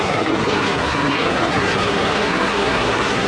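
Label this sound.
tractor engine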